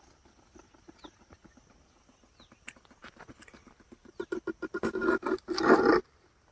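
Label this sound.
plastic bottle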